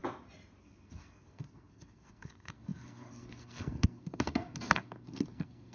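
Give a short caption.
Scattered light taps, clicks and rustles of a phone being handled, a hand moving over and around it.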